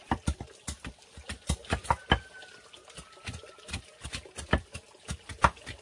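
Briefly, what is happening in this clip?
Machete and hatchet blows on bamboo poles, chopping and splitting them into stakes.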